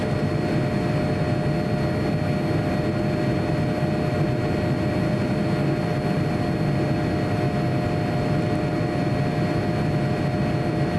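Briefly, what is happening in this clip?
Cabin noise inside a Boeing 787-9 airliner in flight: a steady rush of air and jet engines with a constant low hum and a few faint steady whines above it, unchanging throughout.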